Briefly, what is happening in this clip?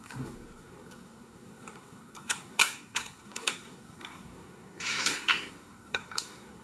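Scattered clicks, taps and short scrapes of hands handling a Bell & Howell 8429 Super 8 camera: its metal folding grip swung out.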